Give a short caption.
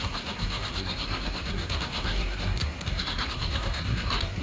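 Needle file scraping on a tiny buckle held in pliers: a run of quiet, uneven short rasping strokes as the buckle's corners are rounded off and it is thinned down.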